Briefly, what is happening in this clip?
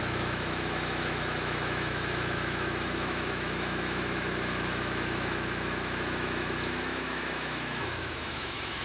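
Wood-Mizer LX150 band sawmill running steadily under load as its band blade cuts along a cherry log, the engine note even.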